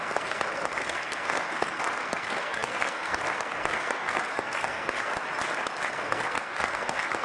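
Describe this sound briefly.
Concert-hall audience applauding steadily: a dense, even clapping of many hands.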